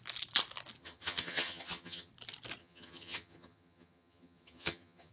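Foil Pokémon booster pack being torn open and crinkled by hand: a dense run of crackling for about three and a half seconds, then a few soft ticks and one sharp click near the end.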